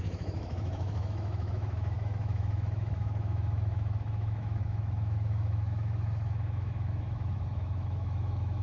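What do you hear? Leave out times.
Motorcycle engine running steadily while riding at an even speed, a constant low drone under a steady rush of road and wind noise.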